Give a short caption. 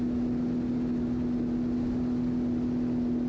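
Sea-Doo GTX 170 personal watercraft cruising steadily, its three-cylinder Rotax engine and jet drive running over the rush of water along the hull.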